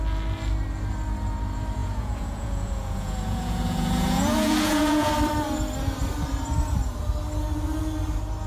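MJX Bugs 3 quadcopter's brushless motors and propellers buzzing in flight overhead. The whine shifts in pitch as the drone manoeuvres, swells to its loudest about four and a half seconds in, then falls in pitch and fades back.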